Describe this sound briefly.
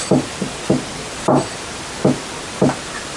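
About a dozen short, irregular knocks and clicks as hands handle the parts of a graphics card on a wooden desk.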